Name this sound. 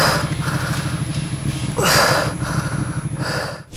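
motorcycle engine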